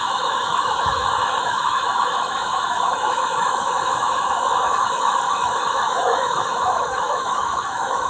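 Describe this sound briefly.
Courtallam waterfall in heavy flood flow, the water crashing down the rock face in a steady, unbroken rush.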